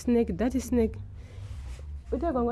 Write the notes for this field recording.
Barbara and Viola talk about the traditional patterns used in the weaving and some of their meanings, like the bream (the fish bone), the water (the Zambezi), the lightning or the hut (tracks 06 and 07). Earlier (track 2), they explained that the patterns were used in the traditional BaTonga beadwork and were then transferred in to weaving designs. The Ilala-grass, which is used in basket-weaving is an indigenous natural resource, while beads would need to be purchased. The entire recording with Barbara is archived at: